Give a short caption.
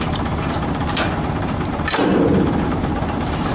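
Truck's diesel engine idling steadily, with scattered metal clicks and knocks as the trailer's connections at the back of the cab are handled.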